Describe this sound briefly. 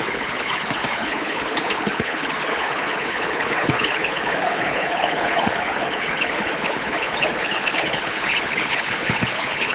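A 3.5-inch gauge ride-on miniature train running along newly laid, not yet fastened track.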